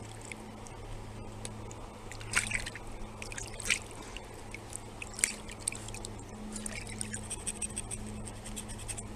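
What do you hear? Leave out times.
Shallow stream water trickling steadily, with splashes now and then as hands work a trout in the water.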